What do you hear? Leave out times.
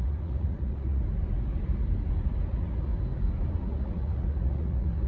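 Steady low rumble of a car's engine and tyres heard from inside the cabin while creeping forward in slow traffic.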